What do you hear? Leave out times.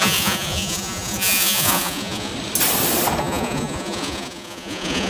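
Automatic bundling machine's flighted infeed and stacker running.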